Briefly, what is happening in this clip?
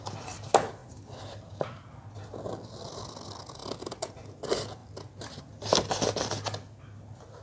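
Scissors cutting paper in a run of short, irregular snips, with the paper rustling as it is handled.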